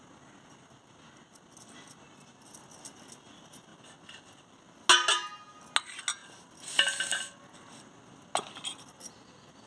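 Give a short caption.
Glass bangles and a steel bowl clinking as curd salad is mixed by hand.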